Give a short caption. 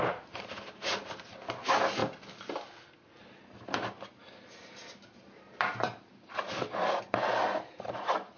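A boxed card set being opened on a wooden desk: cardboard boxes rubbing, sliding and knocking against the tabletop in a dozen or so irregular bumps and scrapes.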